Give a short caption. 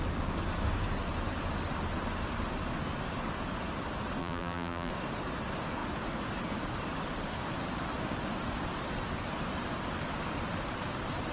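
Steady rushing noise of road vehicles.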